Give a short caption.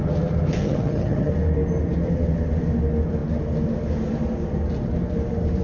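Optare Solo M950 midibus heard from inside the saloon on the move: steady engine and road noise.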